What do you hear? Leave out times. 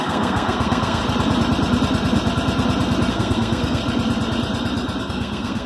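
A single click.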